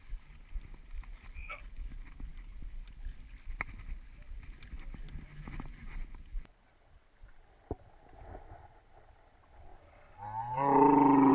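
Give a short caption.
Wind rumbling on the microphone while a spinning reel is wound, with faint clicks.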